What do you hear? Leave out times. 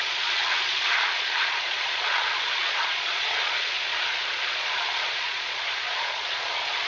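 Airbus A330 jet engine running on the ground during an engine test after years in storage: a continuous rushing noise that wavers slightly in loudness, with a few faint steady tones in it.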